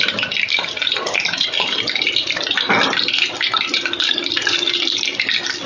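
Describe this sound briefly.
Hot oil sizzling and crackling in an iron karahi as marinated chicken pieces are dropped into it by hand and start to fry.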